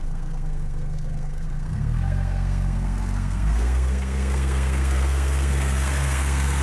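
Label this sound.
outboard motor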